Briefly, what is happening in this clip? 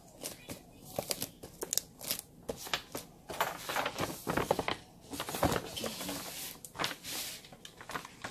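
Gift-bag paper rustling and crinkling as it is folded and pressed around a cardboard box, with irregular taps and clicks.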